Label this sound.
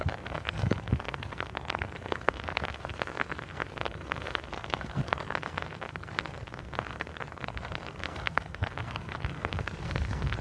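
wind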